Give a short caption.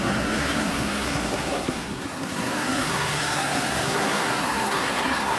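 A Lada VAZ-2110 sedan's engine revving up and pulling away over a gravel verge, its pitch climbing in several steps as it accelerates through the gears, with tyre and road noise. It grows quieter as the car moves off.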